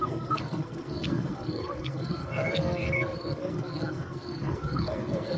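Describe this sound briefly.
Insects trilling steadily with a fast pulse.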